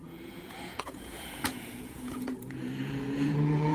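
Trading cards being handled, with a couple of faint clicks in the first half. Then a man's voice holds a low, drawn-out hesitation sound for the last second and a half, getting louder toward the end.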